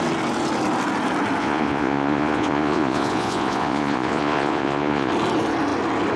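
A pack of race trucks' engines running hard around a paved oval track: a loud, steady drone of many engines together, with a low engine note that drifts slowly up and down in pitch.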